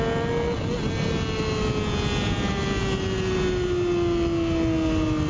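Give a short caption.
Yamaha YZF-R6 599 cc inline-four engine on the move.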